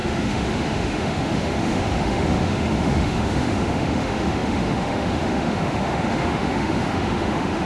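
Surf breaking offshore and washing up over wet sand, with wind rumbling steadily on the microphone.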